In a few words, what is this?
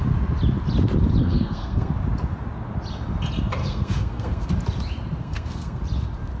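motorcycle engine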